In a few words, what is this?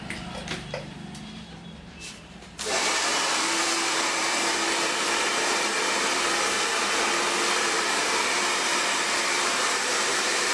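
hair dryer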